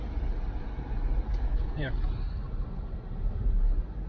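Steady low road and tyre rumble inside the cabin of a moving electric car, with no engine note.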